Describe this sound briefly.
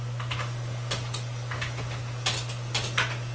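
Young great spotted woodpecker pecking at a peanut cake in a wire-cage feeder: irregular sharp taps, often in quick clusters of two to four, over a steady low electrical hum.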